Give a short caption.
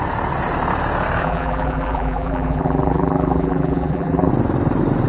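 Motorcycle engine running steadily as the bike rides along, heard from the bike itself.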